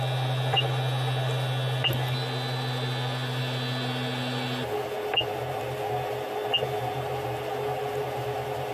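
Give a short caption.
Creality 3D printer's control box humming steadily, with six short beeps from its buzzer as the control knob is pressed to work through the menu.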